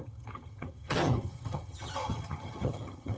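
A hotel room door shut with a single loud bang about a second in.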